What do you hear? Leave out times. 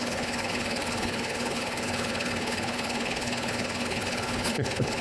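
Home movie projector running: a steady mechanical whir with a constant hum of several tones.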